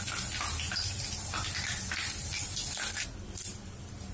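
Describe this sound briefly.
Hot oil sizzling and crackling in a steel kadai as cornflour-battered boiled egg halves are deep-fried and lifted out with a wire strainer.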